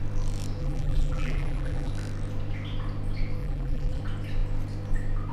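Handheld vibration massage device held against the jaw muscles, its motor giving a steady low hum, with short high blips of varying pitch scattered over it.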